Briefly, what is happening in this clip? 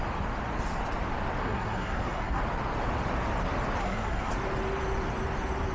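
Steady traffic noise from a multi-lane freeway: the continuous rush of tyres and engines from many cars passing below, with a single car going by close on the road at times.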